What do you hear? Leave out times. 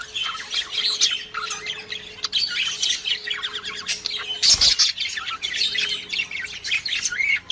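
Several budgerigars chattering and warbling without a break, a dense stream of quick chirps and clicks.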